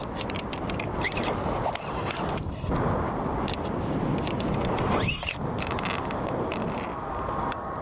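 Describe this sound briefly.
Wind rushing over an action-camera microphone in flight under a tandem paraglider, a steady rumble and buffeting.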